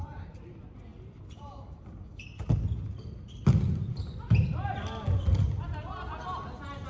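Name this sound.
dodgeball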